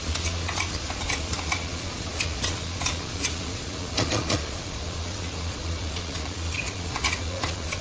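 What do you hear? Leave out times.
Sliced onions and onion paste sizzling in oil in a nonstick frying pan, stirred with a perforated metal slotted spoon that scrapes and clicks against the pan.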